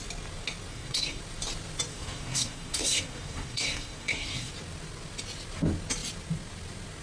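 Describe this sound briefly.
A perforated metal spatula scrapes and taps irregularly against an iron kadhai as besan pakoras are turned in shallow oil. The oil sizzles steadily underneath.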